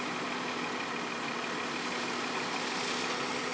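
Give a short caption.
Fire engine running steadily, driving its pump to feed the charged hose lines, a constant hum under an even mechanical wash.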